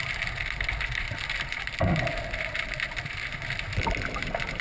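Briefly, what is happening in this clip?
Underwater sound picked up by a diver's camera: a fine, steady crackle of clicks.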